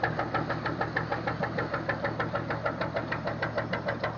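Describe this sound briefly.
A 1954 Union two-cylinder semi-diesel (hot-bulb) engine in a wooden fishing cutter running under way with its steady, even knocking beat. The sound slowly fades as the boat moves away.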